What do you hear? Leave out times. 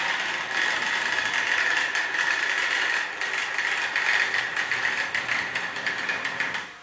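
Trix Express H0 model trains running on the layout: a steady whir of small motors and wheels on the track.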